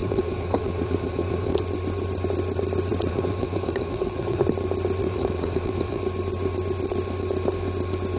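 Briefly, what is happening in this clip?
Hard drive with a physically damaged disk assembly running.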